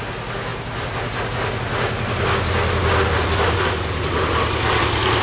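Old farm tractor's engine running as it drives close past, pulling a wooden-sided trailer: a loud, low, rapid chugging that grows louder over the first few seconds.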